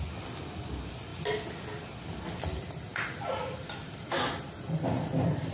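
Sabudana-potato chakli deep-frying in hot oil with a faint steady sizzle, while metal tongs and a flat metal spatula press and turn it, clinking against the pot several times.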